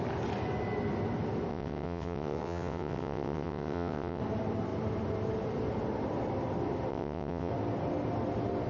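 Steady low rumble of a car driving slowly, engine and tyre noise.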